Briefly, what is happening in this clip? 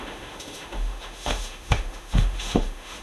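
Straw broom sweeping a wooden floor.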